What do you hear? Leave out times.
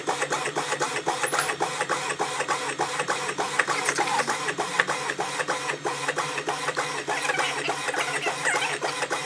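AnaJet mPower direct-to-garment inkjet printer printing a T-shirt.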